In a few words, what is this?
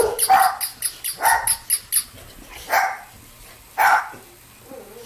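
dog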